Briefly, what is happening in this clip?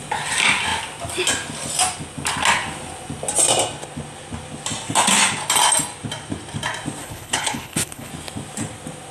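Light, irregular clinks and knocks of a perforated metal skimmer ladle against an aluminium pan as the pan is set on the stove and handled, about a dozen separate metallic taps with brief ringing.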